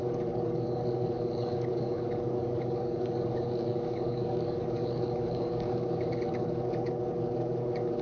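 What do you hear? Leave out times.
A steady low hum made of several fixed tones.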